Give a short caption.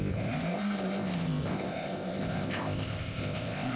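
Car engines accelerating hard at full throttle.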